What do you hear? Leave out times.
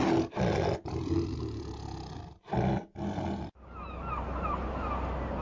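White tiger giving a series of short roars.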